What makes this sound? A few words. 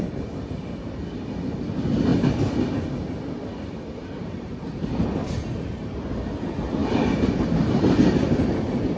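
train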